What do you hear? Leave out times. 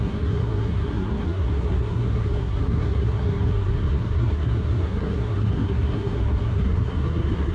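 Car engine idling, heard from inside the cabin as a steady low rumble with a constant hum over it.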